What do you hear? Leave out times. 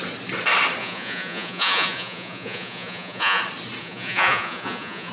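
A piece of chicken being pressed and patted into breadcrumbs in a glass baking dish.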